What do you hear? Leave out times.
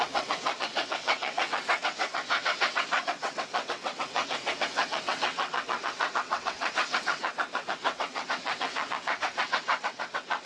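Steam locomotive 3801 working hard under steam.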